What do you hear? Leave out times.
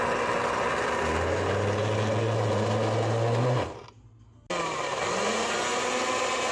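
Hamilton Beach glass-jar blender running, chopping peeled garlic cloves.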